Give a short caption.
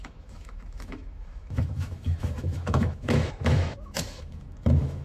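Hand work on a car's plastic underbody covers: a long run of sharp clicks and knocks as the clips and fasteners are pried and pulled off with pliers.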